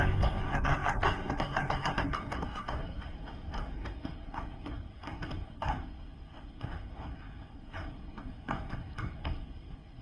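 Computer keyboard keys clicking irregularly as a small child presses them, in quick runs at first and then scattered single presses. A loud low rumble at the start fades away over about three seconds.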